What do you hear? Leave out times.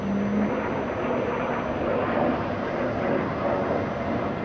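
Hongdu L-15 twin-engine jet trainer making a low pass.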